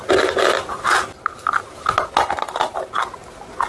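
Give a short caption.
Biting and chewing dry, roasted Nakumat chunks, one chunk per bite.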